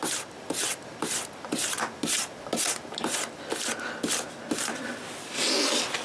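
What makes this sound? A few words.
sandpaper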